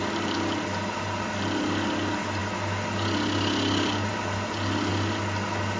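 Milling machine running with an end mill cutting an aluminium alloy main bearing cap. It makes a steady hum that pulses about four times a second, and the cut turns brighter and hissier for about a second near the middle.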